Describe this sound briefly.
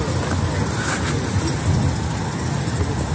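Steady low rumble of vehicle noise, with no clear events standing out.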